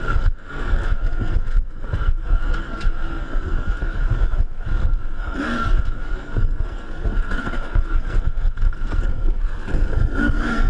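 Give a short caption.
KTM dirt bike engine running hard and revving up and down while ridden over a rough dirt trail, picked up by a camera mounted on the bike, with frequent knocks from bumps.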